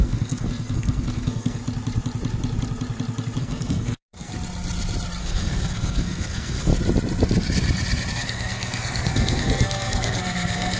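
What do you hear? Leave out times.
Scale-model Case steam traction engine running, with a fast, even mechanical beat.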